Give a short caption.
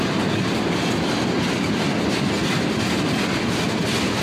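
Freight cars of a slow-moving mixed freight train rolling past: a steady rumble of steel wheels on the rails, with occasional clicks over the rail joints.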